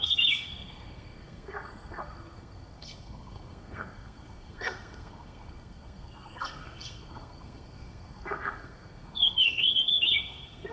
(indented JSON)
{
  "title": "魚池鄉五城村三角崙, Taiwan - Bird and Frogs",
  "date": "2016-04-20 06:23:00",
  "description": "Bird sounds, Frogs chirping, Firefly habitat area\nZoom H2n MS+XY",
  "latitude": "23.93",
  "longitude": "120.90",
  "altitude": "764",
  "timezone": "Asia/Taipei"
}